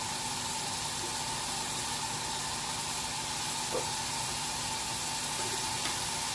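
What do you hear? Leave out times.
Onion puree with cumin seeds frying in oil in a stainless steel saucepan.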